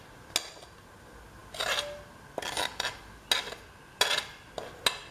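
Metal plate's edge scraping against the rim of a mixer-grinder jar as flour and baking soda are tipped in: about eight short scrapes, unevenly spaced.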